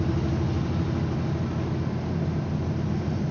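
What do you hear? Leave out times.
Caterpillar C13 ACERT diesel engine of a NABI 416.15 transit bus running, heard from on board.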